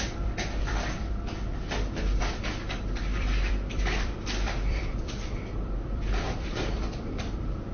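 Rapid computer-keyboard typing, a dense run of clattering key clicks that cuts off abruptly near the end.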